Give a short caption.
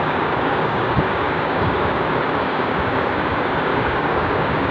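Steady rushing background noise with scattered faint clicks and no speech.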